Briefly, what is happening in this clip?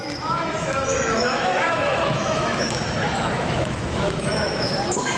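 Basketball bouncing on a hardwood gym floor in a large echoing hall, with many spectators' and players' voices shouting at once.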